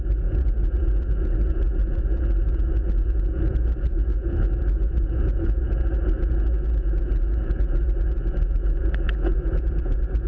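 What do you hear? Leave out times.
Steady wind rush and road rumble picked up by an action camera mounted on a road bike's handlebars while riding.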